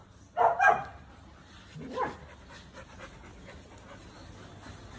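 Standard poodle barking while playing: two quick loud barks about half a second in, then a weaker single bark at about two seconds.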